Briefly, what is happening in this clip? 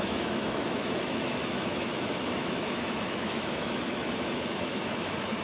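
Light single-engine propeller aircraft heard from inside the cockpit while landing: steady engine, propeller and airflow noise.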